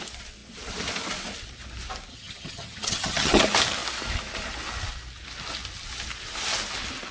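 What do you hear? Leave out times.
Leaves and branches rustling and cracking, with irregular knocks and clanks, as a steel-framed home-made buggy is dragged out of bushes and pushed by hand.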